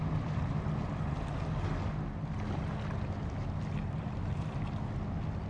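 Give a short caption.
Low, steady drone of a ship's engine across the water, mixed with wind blowing on the microphone and the wash of the canal.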